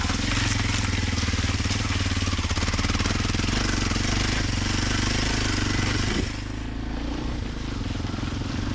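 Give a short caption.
Kawasaki KLX 230 dirt bike's single-cylinder four-stroke engine running under way, its pitch rising and falling with throttle and gear changes. A couple of sharp knocks come through from the rough ground.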